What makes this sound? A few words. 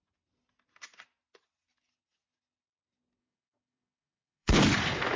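toy gun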